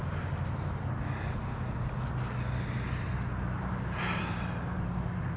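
Steady low, engine-like hum over a noisy haze, like road traffic, with a brief hiss about four seconds in.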